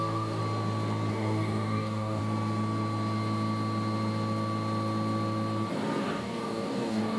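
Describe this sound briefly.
1981 Kirby Heritage 1 upright vacuum cleaner running on carpet: a steady motor drone with a constant high whine, its lower tones shifting slightly as it is pushed back and forth.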